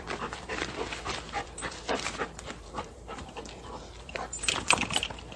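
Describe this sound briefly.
A dog panting.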